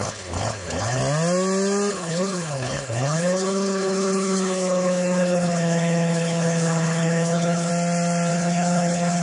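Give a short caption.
A Husqvarna 365 SP, a ported 65 cc two-stroke chainsaw, is revved in a few quick blips.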